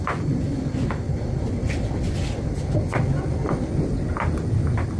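Silicone Pop It fidget toy bubbles pressed one at a time by a small child's finger: faint, irregular soft pops, about ten over the few seconds.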